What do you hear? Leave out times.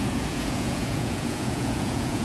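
Steady rush of water over the Manavgat waterfall, a broad, low cascade on the Manavgat River, a constant noise heaviest in the low range.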